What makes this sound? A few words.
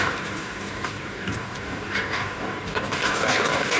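exercise wheel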